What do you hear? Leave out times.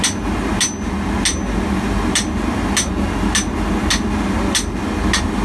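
Metal hammer blows during a fuel oil purifier overhaul.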